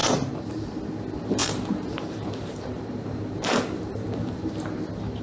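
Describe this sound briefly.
People tasting champagne drawing air in sharply through the mouth, four short intakes, over a faint steady low hum of room tone.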